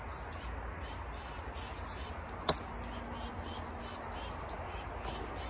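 Ratchet strap being worked on a wooden beehive: one sharp click about halfway through, over a steady low rumble.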